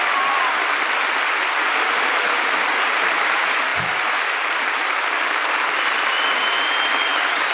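Large concert-hall audience applauding steadily, with a few faint high-pitched tones over the clapping.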